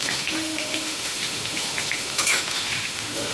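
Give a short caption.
Dried red chillies frying in hot oil in a kadai: a steady crackling sizzle full of small pops.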